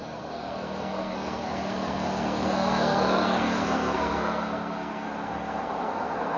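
Motor vehicle engine and road noise: a steady low hum with a wash of tyre and road noise that swells to its loudest about three seconds in, then eases off.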